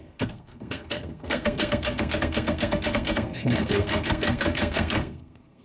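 L C Smith Super-Speed typewriter's carriage ratcheting through its escapement: a few separate clicks, then a fast, even run of sharp metallic clicks, about nine a second, that stops about five seconds in. The owner says this ratcheting mechanism and its spring preload have started to malfunction and hang up.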